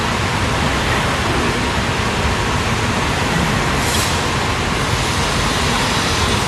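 Steady, even running noise of an automatic CNC glass cutting table with its cutting-head gantry moving over the glass sheet. A short high hiss comes about three and a half seconds in.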